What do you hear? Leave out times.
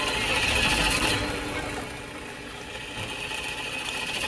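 A small magnetic ball whirring rapidly around on an electromagnetically driven surface, a fast, continuous mechanical buzz.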